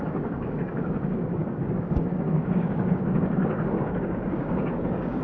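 Triple-headed steam train approaching in the distance, heard as a steady low rumble that swells slightly partway through.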